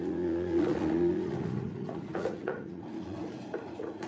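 Scissors blade slitting packing tape on cardboard boxes, with scraping and a few sharp tearing sounds in the second half, over a steady low hum.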